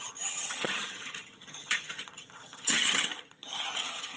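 Toy train engine and trucks clattering as they are pushed off the track and tumble into a crash. There are a couple of single knocks first, then one loud clatter about three seconds in.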